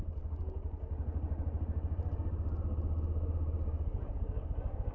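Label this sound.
motorcycle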